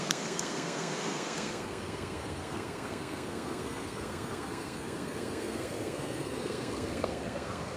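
Steady rushing of a mountain river, with a few sharp pops from a wood campfire in the first second.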